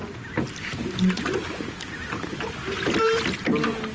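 A few light knocks and scrapes on a wooden boat as a fishing longline is hauled in by hand over the side, the loudest about three seconds in.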